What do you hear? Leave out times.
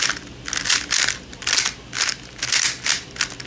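Gan 356 SM stickered 3x3 speedcube being turned fast in a speed solve: rapid clicking and clacking of the layers in quick flurries.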